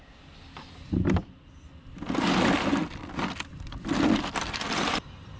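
Ice cubes rattling and crunching in a plastic cooler as a salmon is moved in it, in two clattering spells that stop abruptly, after a single sharp knock about a second in.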